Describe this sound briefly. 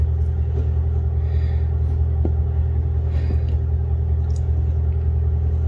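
Steady low machine hum.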